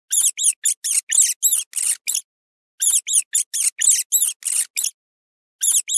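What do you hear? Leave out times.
Rabbit squeaking.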